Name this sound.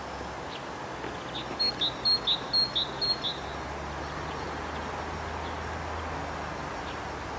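bird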